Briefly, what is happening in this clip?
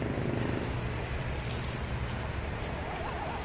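Small RC rock crawler with an Axial 27T brushed electric motor and gear drivetrain running at low speed as it creeps up rock.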